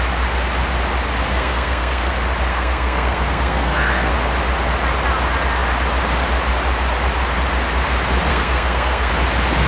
蛤板灣, Hsiao Liouciou Island - At the beach
Tourists, Sound of the waves, At the beach
Zoom H2n MS +XY